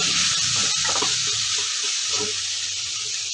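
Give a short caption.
Chopped tomatoes, onion and ginger-garlic paste frying in oil in a stainless steel pot, with a steady sizzle and the repeated scrape and knock of a wooden spatula stirring them as they soften.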